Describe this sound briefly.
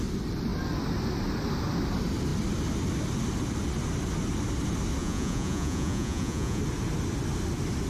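Steady rushing of churning white water in the channel of a river rapids raft ride, with wind buffeting the microphone.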